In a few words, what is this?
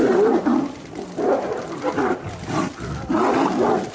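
tiger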